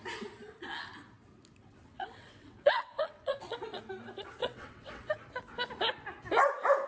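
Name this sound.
dog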